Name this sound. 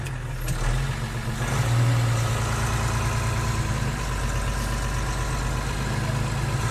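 truck engine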